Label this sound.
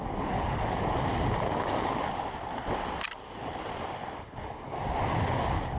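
snowboard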